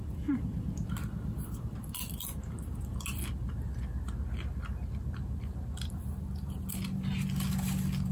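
Popcorn being chewed by mouth, with scattered crisp crunches, over a steady low hum. A brief rising squeak sounds about half a second in.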